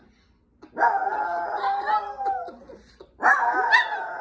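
Two Chihuahuas howling together in long drawn-out howls. After a near-silent first second, one bout of howling runs for about two seconds, then a short break, then a louder bout starts at about three and a half seconds.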